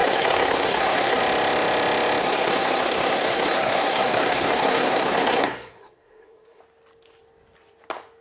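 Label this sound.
impact wrench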